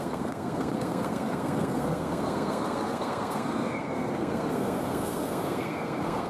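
Steady city background noise outside a large railway station: a dense, even rumble with no separate events standing out.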